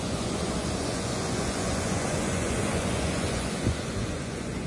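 Ocean surf: waves breaking and foam washing up a sandy beach in a steady rush of noise, with a brief low thump about four seconds in.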